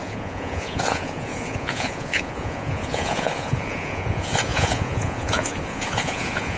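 Soil being dug with a spade and worked by hand: scattered, irregular short scrapes and clicks over a low background rumble.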